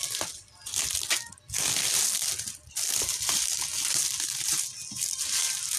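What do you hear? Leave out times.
Black plastic bag wrapping crinkling and crackling in irregular bursts as hands pull it open.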